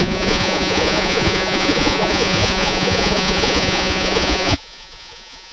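Loud, steady engine noise that cuts off abruptly near the end, leaving a faint hum.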